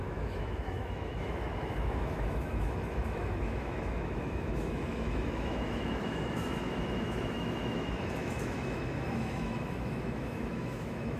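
New York City subway train running out of sight in the station: a steady low rumble, with a faint, high-pitched wheel squeal midway through.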